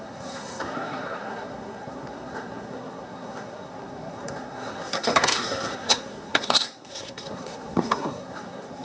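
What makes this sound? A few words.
tweezers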